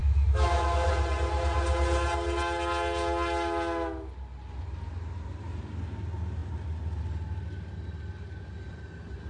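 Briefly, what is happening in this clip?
Diesel freight locomotive's air horn sounding several blasts over the steady low rumble of the train.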